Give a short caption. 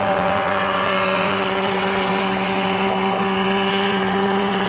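Open-frame single-seat ultralight helicopter hovering low: its small engine and rotor run at a steady, even pitch.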